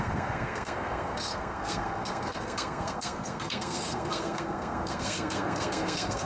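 A screwdriver scraping and prodding inside a steel water-heater expansion tank through a small test hole: a string of short scratches and clicks over a steady background hiss.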